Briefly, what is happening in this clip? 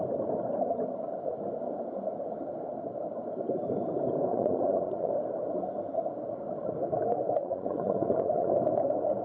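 Scuba divers' exhaled air bubbling from their regulators, heard underwater as a muffled gurgling rush that swells louder now and then.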